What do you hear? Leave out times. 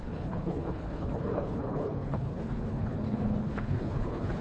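A runner's regular footsteps on a concrete sidewalk, picked up by a head-mounted GoPro, over a steady low rumble of street traffic.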